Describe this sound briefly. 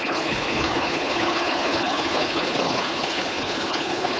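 Simulated diesel engine sound from a Dietz sound module in a radio-controlled garden-scale Deutz diesel locomotive, running steadily with its pitch drifting a little as the loco pulls its train.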